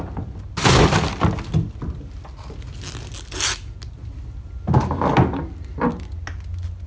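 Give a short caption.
A plastic-wrapped head of greens being handled and dropped into a kitchen trash can lined with a plastic bag.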